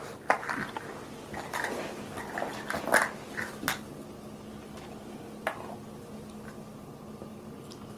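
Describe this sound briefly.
A Cavalier King Charles Spaniel nosing and pushing a small plastic shot glass about as it hunts for treats: light plastic clicks and knocks, with treats rattling and the dog sniffing.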